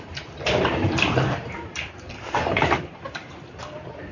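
Eating sounds: chewing and fingers mixing rice with chicken curry on a plate, in irregular short bursts, louder twice in the first three seconds.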